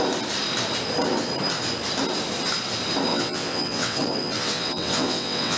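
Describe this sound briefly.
Link label printing press running: a loud, even mechanical clatter with steady high whines and a rough repeating pulse underneath.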